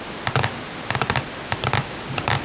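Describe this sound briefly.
Long natural fingernails tapping fast and lightly on a plastic makeup palette, in quick irregular runs of crisp clicks, with short light scratches mixed in.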